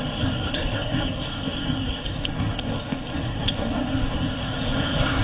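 Ride noise from a slow open vehicle on a street: a steady low rumble with scattered faint ticks and rattles, and a sudden loud burst of noise at the very end.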